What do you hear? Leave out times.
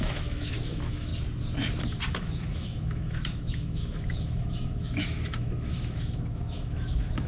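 Seat cover material being pushed and tucked into a car seat by hand: repeated short scratchy rustles and scrapes with a few light clicks, over a steady low hum.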